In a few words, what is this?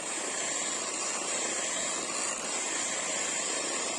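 hand mixer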